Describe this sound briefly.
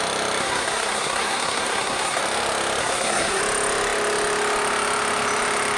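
Pneumatic air hammer hammering in a fast, continuous, steady rattle on a VW bus rear suspension arm's old bushing, trying to drive out a stuck bushing.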